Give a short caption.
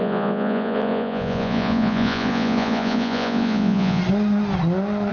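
Rally cars at full attack on a special stage, in short clips cut together. The engines rev hard and fall away again and again through gear changes and braking, with tyres skidding on the loose surface.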